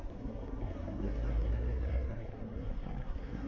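Hero XPulse 200 single-cylinder motorcycle engine running under way and accelerating from a slow roll, getting somewhat louder about half a second in.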